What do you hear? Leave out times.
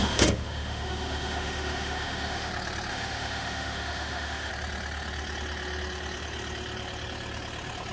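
Kubota KX080-4 excavator's four-cylinder diesel engine idling steadily, louder while heard close up at the open engine compartment.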